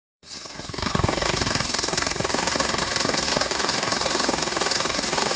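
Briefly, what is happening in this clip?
Starcraft 200-gram firework fountain spraying sparks: a loud, dense hiss with rapid crackling.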